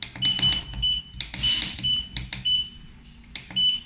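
Short high beeps from a smart circuit breaker's keypad as its menu buttons are pressed, several in a row at uneven spacing, each with a small button click.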